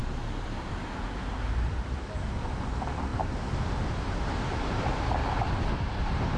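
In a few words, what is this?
car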